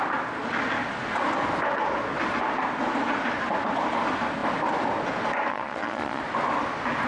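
A continuous rumble with irregular clattering knocks throughout, the sound of traffic crossing a bridge.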